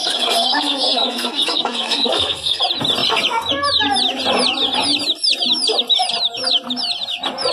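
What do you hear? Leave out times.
A crowd of baby chicks peeping nonstop.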